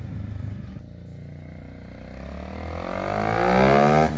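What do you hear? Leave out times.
A Honda CBR250R single-cylinder engine in a small pit bike runs steadily and loud at close range.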